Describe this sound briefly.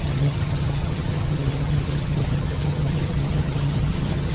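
Hands rubbing over the patient's body in quick, repeated brushing strokes during soft-tissue massage, over a steady low hum.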